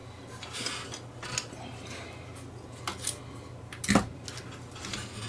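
Workbench handling noises: light clicks, taps and rubs of hands on a metal CD player chassis and tools, with one louder sharp clink about four seconds in as a soldering iron is picked up. A low steady hum runs underneath.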